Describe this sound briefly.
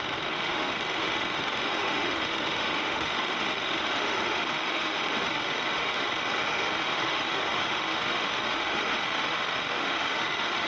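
Film projector running: a steady mechanical whir with a fast, even clatter underneath.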